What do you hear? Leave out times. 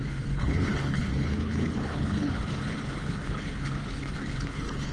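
Jet ski engine running steadily, with wind and water noise.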